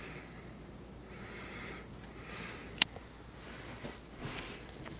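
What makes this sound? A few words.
breathing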